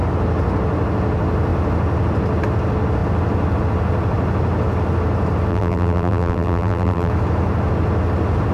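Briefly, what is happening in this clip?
Heavy truck cruising at steady highway speed, heard from inside the cab: a constant low diesel engine drone under an even rush of tyre and road noise.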